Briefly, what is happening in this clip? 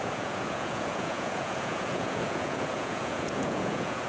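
Rough surf breaking steadily on the shore, with wind rushing across the microphone.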